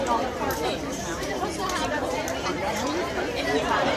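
Indistinct chatter of several people talking over one another, with no single clear voice.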